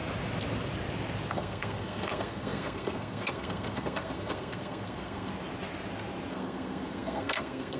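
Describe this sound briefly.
Sharp plastic clicks and knocks as the airbox housing and intake ducting are pressed into place in the engine bay, scattered one or two at a time.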